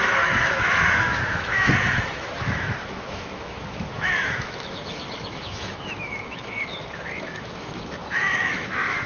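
A crow cawing repeatedly: harsh calls in quick groups at the start, once in the middle and again near the end, with a small bird's faint whistled notes in between.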